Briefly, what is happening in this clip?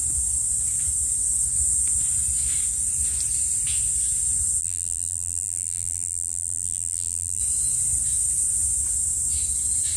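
Steady, high-pitched chirring of crickets, with a few faint clicks from a spanner tightening the oil dipper bolt on the engine's connecting rod.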